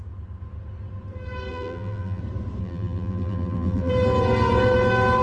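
Canadian Pacific freight locomotive's fouled air horn sounding as the train approaches, getting louder: a short blast about one and a half seconds in, then a long blast from about three and a half seconds in.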